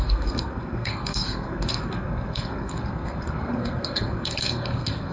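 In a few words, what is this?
soap cutting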